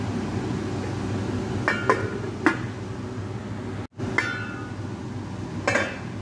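Glass pot lid with a steel rim clinking against a frying pan five times, each clink ringing briefly, over a steady background hum.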